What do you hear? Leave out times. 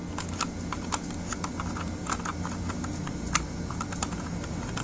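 Light, irregular clicks and taps of small toys being handled: toy figures being set into a model sports car's open cockpit.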